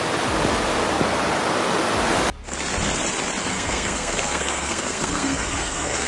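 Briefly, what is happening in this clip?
Steady rushing noise of floodwater and rain.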